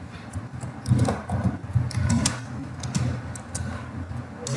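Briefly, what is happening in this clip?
Typing on a computer keyboard: irregular keystroke clicks over a low steady hum.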